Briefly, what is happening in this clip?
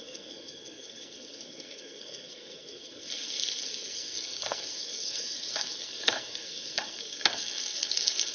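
Food sizzling in oil in a frying pan on a camp stove.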